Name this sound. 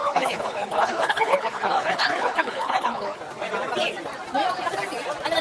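chatter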